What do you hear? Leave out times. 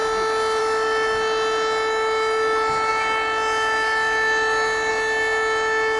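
Volunteer fire station's alarm siren sounding to call out the crew for an emergency turnout.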